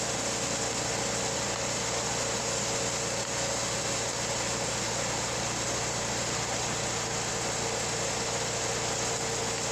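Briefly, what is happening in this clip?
LASKI F500H stump grinder's engine running steadily while the machine stands parked, not cutting.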